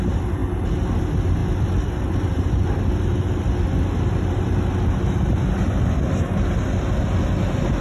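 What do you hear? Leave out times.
Steady low drone of heavy log-loading machinery: a ship's crane and a tracked excavator running.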